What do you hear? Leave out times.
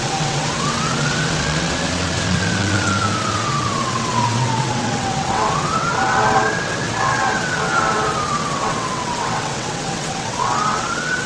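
A siren wailing: one tone climbs quickly.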